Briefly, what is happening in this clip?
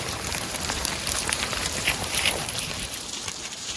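A flock of sheep on a stony slope.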